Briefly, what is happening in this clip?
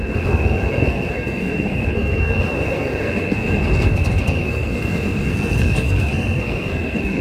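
Freight train of container wagons rolling past close by: a steady, dense rumble of wheels on rail, with a steady high-pitched whine held over it.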